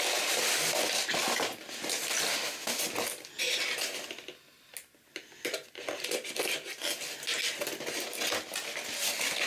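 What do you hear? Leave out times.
Clear plastic bags full of small plastic building bricks crinkling and rustling as they are handled, together with cardboard packaging being opened and slid about. It comes in bursts.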